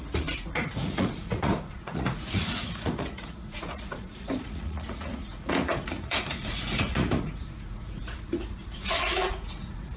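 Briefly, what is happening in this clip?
Someone rummaging through a sideboard drawer and the containers on top of it.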